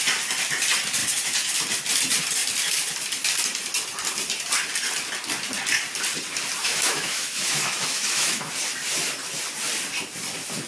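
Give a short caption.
French bulldog puppies playing with a ball on a wooden floor: many quick clicks and scrabbles of claws and small knocks, with puppy vocal sounds.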